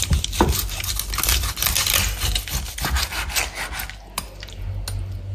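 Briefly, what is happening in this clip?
A chef's knife saws through the crisp crackling of a roast pork, and each stroke cracks and crunches the rind against a wooden cutting board.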